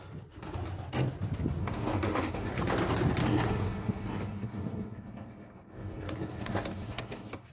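Domestic pigeons flapping their wings in a flurry of short strokes, loudest about one and a half to three and a half seconds in and again near the end, with low cooing. The birds are startled by the keeper entering the aviary.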